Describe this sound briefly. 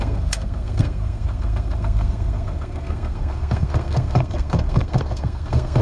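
Diesel being pumped from a dock fuel nozzle into a plastic jerrycan, over a steady low motor hum.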